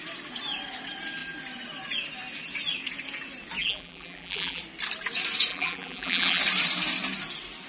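Short bird chirps, then water from a tap running and splashing into a steel sink as a clay pot is rinsed, loudest from about six seconds in.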